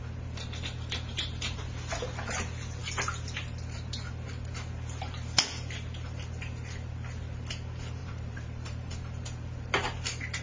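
Kitchen knife scraping along a whole fish: a run of short, scratchy strokes, with one sharp click about halfway through. A steady low hum runs underneath.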